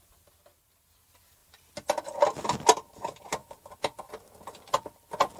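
A run of plastic clicks and taps, starting about one and a half seconds in: a clear plastic cover being handled and fitted onto a blade fuse block.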